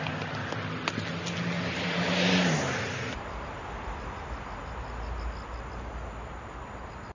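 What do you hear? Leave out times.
Street traffic: a motor vehicle goes by.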